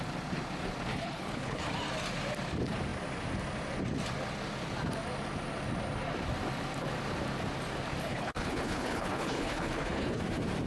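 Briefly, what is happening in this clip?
A bus's diesel engine idling with a steady low hum.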